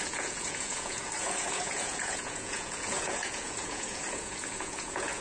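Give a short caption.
Medu vadas deep-frying in hot oil in a kadhai: a steady sizzle of bubbling oil with scattered crackles and pops.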